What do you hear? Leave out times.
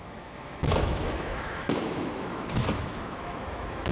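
Aerial firework shells bursting.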